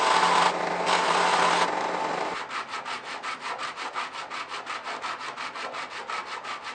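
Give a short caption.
Belt sander running, with a small workpiece pressed to the belt in several short passes; the grinding swells with each contact.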